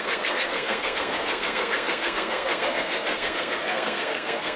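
Metre-gauge steam locomotives at the head of the train exhausting in rapid, even chuffs as they haul it up a steep 5% grade.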